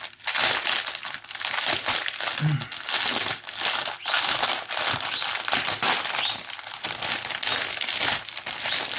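Plastic packaging of a diamond painting kit crinkling and rustling continuously as its contents, small bags of round drills, are handled and unpacked.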